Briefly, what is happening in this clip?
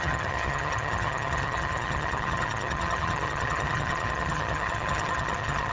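Juki HZL-7800 computer sewing machine running steadily while stitching a picot shell edge on fabric: an even motor whine over the needle mechanism's rapid rumble.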